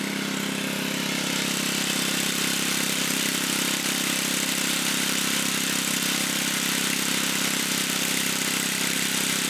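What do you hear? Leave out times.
Small gasoline lawnmower engine on a homemade robotic mower running steadily.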